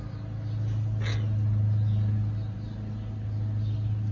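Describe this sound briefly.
A steady low motor hum runs throughout.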